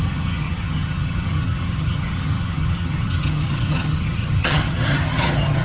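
Steady low outdoor rumble, with one sharp skateboard clack about four and a half seconds in as the board hits or pops off the roof.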